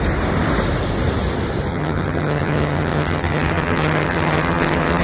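Steady rush of ocean surf washing on the shore, with wind on the microphone; the wash swells a little near the end.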